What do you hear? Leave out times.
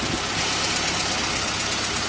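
Trains standing at a station platform.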